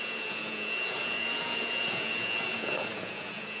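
Electric hand mixer running steadily with a high whine, its beaters whisking cake batter in a plastic bowl.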